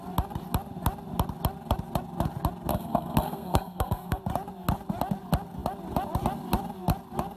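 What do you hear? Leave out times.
Sport motorcycle engine held on the rev limiter.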